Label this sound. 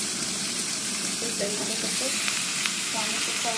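frying food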